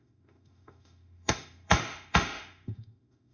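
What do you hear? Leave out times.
Small hammer tapping a hollow nut driver to drive a push-on spring clip onto a parking-light bezel.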